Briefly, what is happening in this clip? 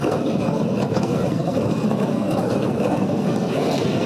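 Switchback, a wooden roller coaster, with its train running along the track and heard on board as a loud, steady rumble of wheels and rushing air.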